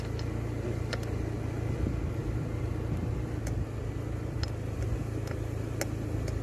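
Automatic motor scooter's engine running steadily at low speed on a sandy dirt track, a constant low hum. Scattered sharp clicks and knocks come through at irregular moments over it.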